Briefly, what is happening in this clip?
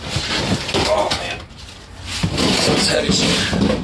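Cardboard boxes and paper packing being handled and shifted, a rustling broken by a few sharp knocks as the boxes are moved.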